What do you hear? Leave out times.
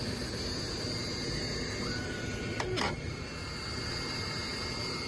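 Ortur Laser Master 3 diode laser engraver running an engraving and cutting job: a steady mechanical whir and hiss with a constant high whine.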